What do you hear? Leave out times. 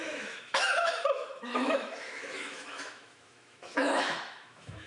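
A woman coughing and crying out in distress in several sudden fits, from the burning heat of a chip made with Carolina Reaper and Trinidad Scorpion peppers.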